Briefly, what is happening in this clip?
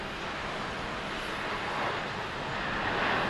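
Boeing 767-300ER landing.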